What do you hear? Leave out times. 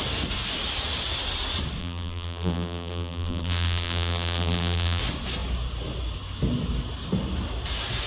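Air-fed paint spray gun spraying paint with a steady hiss of atomising air.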